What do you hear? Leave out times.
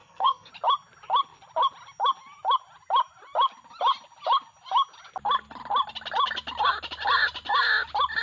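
White-breasted waterhens calling.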